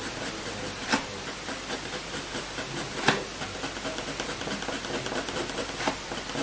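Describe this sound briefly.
Graphite pencil scratching lightly over hot-press watercolour paper in quick short strokes, with a few sharper ticks.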